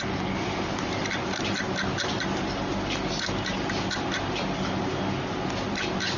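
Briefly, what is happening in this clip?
Irregular small sharp clicks, often in quick clusters, from dry-firing a freshly built coil on a rebuildable tank deck: ceramic tweezers pinching and tapping the glowing coil and the box mod's fire button being pressed.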